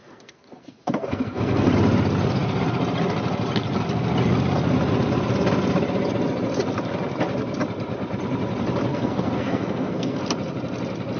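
A small vehicle's engine starts about half a second in and then runs steadily.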